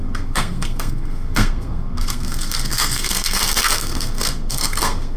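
Trading cards being flipped through and slid against one another by hand: scattered light snaps and paper rustles, busiest in the middle.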